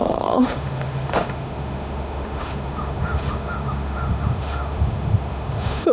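Birds calling: one loud call falling in pitch at the very start, then a faint run of about eight short, evenly spaced chirps in the middle.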